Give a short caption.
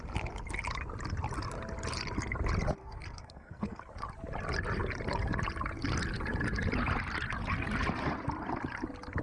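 Underwater gurgling and bubbling close to the camera from a swimming freediver and rising air bubbles, with crackling and small knocks.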